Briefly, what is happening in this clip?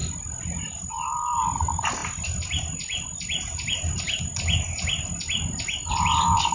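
Yellow bittern chicks calling from the nest, faint runs of rapid chirps, with three short lower calls. A steady high-pitched whine and a low rumble sit underneath.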